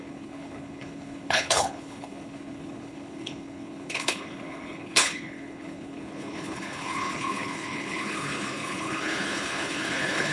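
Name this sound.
stand mixer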